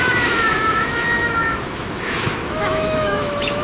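A child crying out in the distance after a fall: a long, faint wail that falls slightly, then a second drawn-out cry starting near the end.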